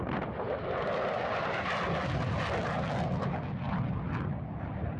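Jet aircraft making a low pass. Its engine noise builds to a peak about two seconds in, then a deep rumble follows as it goes by, and the noise eases off toward the end.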